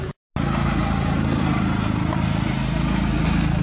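A motor vehicle engine running as a steady low drone that grows louder toward the end. The sound cuts out briefly just after the start.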